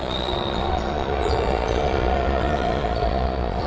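Basketball gym ambience: a steady wash of crowd chatter and court noise, echoing in a large hall.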